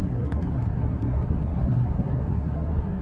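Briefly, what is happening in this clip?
Steady low rumble of a 2005 Ford Explorer Sport Trac's V6 engine and tyres on a wet road, heard from inside the cab.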